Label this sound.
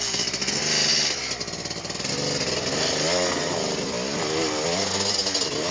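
motorcycle engine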